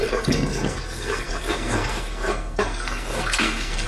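Braised cuttlefish's hot cooking liquid being tipped out and poured through a strainer, a steady splashing and trickling, with a few knocks about half a second in, near the three-second mark and just after.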